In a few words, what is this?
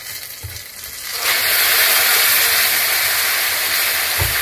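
deep frying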